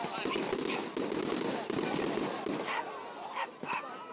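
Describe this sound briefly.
Fireworks display.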